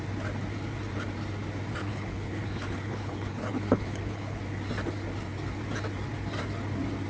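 Kitchen knife cutting raw bigeye scad fillets on a plastic cutting board: faint taps of the blade on the board, about two a second, with one sharper knock about four seconds in. A steady low hum runs underneath.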